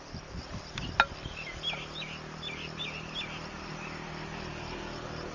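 A wooden ladle scrapes and knocks against clay pots as a thick cooked mash is dished out, with one sharp knock about a second in. A small bird chirps several times in the background.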